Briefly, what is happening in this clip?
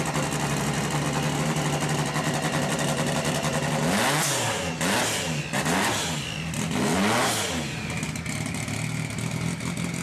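Lancia Delta S4 rally car's engine running and being revved repeatedly in quick blips. Between the blips it holds spells of steady, raised idle.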